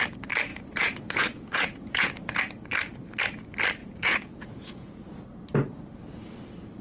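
Pepper mill grinding black pepper over the pot: about a dozen even grinding strokes, roughly two and a half a second, that stop about four seconds in. A single dull knock follows about a second later.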